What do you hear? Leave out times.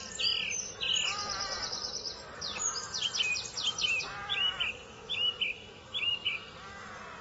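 Several songbirds singing together.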